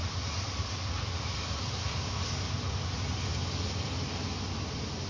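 Steady, loud low rumble of outdoor background noise, with a couple of faint ticks near the start.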